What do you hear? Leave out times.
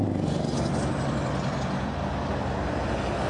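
Heavy trucks and cars passing by on a wet road: a low diesel engine drone with tyre noise that builds as each vehicle nears.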